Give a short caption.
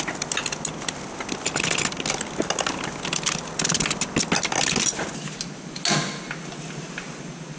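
Clinks and knocks of hand work on a steel suspension bracket.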